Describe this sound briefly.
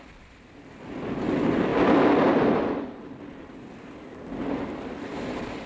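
Sea surf washing up onto a beach.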